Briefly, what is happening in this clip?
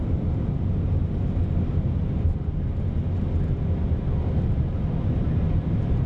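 Steady low rumble inside the cockpit of an Airbus A319 decelerating on its landing rollout, with the engines in reverse thrust and the wheels running on the runway.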